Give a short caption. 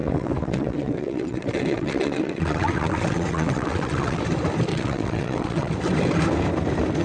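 Bamboo train (norry) running along the rails: its small motor runs steadily under the continuous rattle of the wheels and platform on the track.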